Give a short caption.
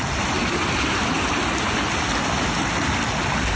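Sea surf: waves breaking and washing up the beach.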